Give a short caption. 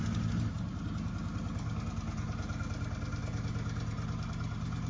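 Indian Roadmaster's stock 111 cubic-inch V-twin, fitted with a stage 1 exhaust and fishtail tips, started on the electric starter: a short crank whine.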